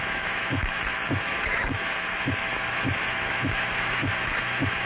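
Open air-to-ground radio channel with no one talking: a steady hum with a low thud repeating about every 0.6 seconds, and a few clicks of static in the first two seconds.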